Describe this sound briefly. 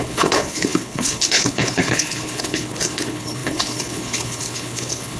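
Knife scraping and clicking as it cuts through glittery tape on a plastic light switch cover against a hard surface.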